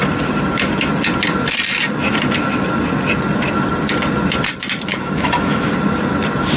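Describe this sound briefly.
Lego plastic pieces clicking and tapping as they are pressed onto a model: a few faint, scattered light clicks.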